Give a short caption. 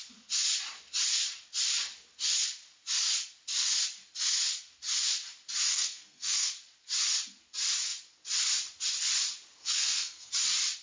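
Hand broom sweeping a dusty earthen floor.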